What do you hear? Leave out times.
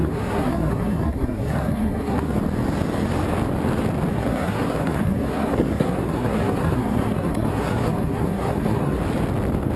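Dirt bike engine running under constant load along a trail, its pitch rising and falling as the throttle opens and closes, with wind buffeting the on-bike microphone.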